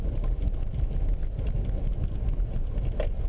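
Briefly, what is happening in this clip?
Steady low rumble of a car driving on a snowy road, heard from inside the cabin.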